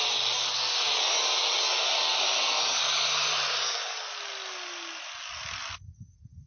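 Angle grinder with a sanding disc sanding the edge of a wooden slab, a loud steady grinding hiss. About three and a half seconds in, the disc comes off the wood and the motor winds down with a falling whine, then the sound cuts off suddenly. Quieter low rumbling and a thump follow near the end.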